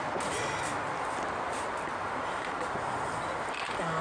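Low steady open-air background hiss, with a few faint knocks late on that are footsteps on the wooden stage boards.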